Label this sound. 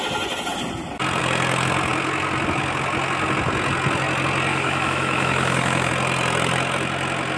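tractor engine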